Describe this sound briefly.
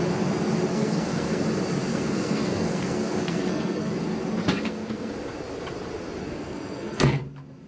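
Steady hum of the railcar's interior noise.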